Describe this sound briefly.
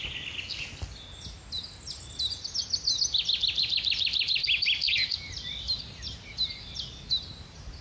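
Songbirds singing.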